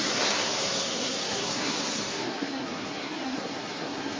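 Veneer peeling and stacking line running: steady, loud machine noise with a low hum. An extra high hiss drops away about halfway through.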